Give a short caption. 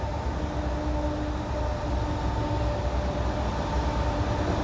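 Class 88 bi-mode locomotive 88004 drawing slowly into the platform and passing close by. Its low rumble grows steadily louder as it nears.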